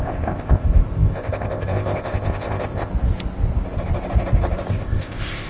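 Pastel pencil scratching and rubbing across paper as it draws, with a faint steady hum underneath.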